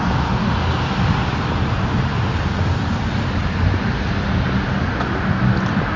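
Steady outdoor city noise: a low, even rumble of distant traffic.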